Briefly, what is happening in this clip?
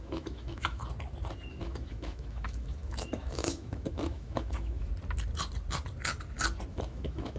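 Close-miked chewing and crunching of raw vegetables and rice eaten by hand.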